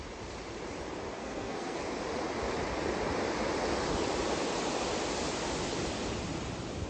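Sea waves breaking and washing against rocks and concrete tetrapods, the surf swelling to a peak midway and then easing off, with wind rumbling on the microphone underneath.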